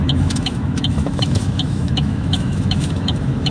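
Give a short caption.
Steady road and engine rumble heard inside a moving car.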